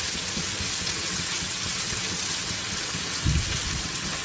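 Chopped onion, capsicum and beans sizzling steadily in hot oil in a wide pan on high flame, being stir-fried only halfway so they stay crunchy. A soft low thump sounds once about three and a half seconds in.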